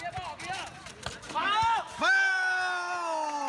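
A man's voice shouting in celebration of a goal: a short call near the middle, then one long drawn-out shout that slowly falls in pitch.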